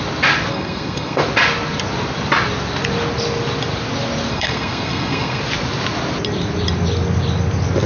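Metal spoon clinking against a ceramic soup bowl several times, mostly in the first half, as soup is scooped and eaten.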